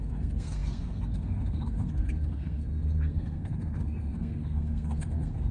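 A steady low rumble, with scattered light clicks and knocks as a baby macaque handles cherry tomatoes in a bowl.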